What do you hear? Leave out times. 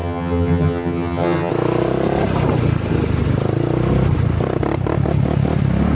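Single-cylinder four-stroke off-road engines of a dirt bike and a four-wheeler running under throttle.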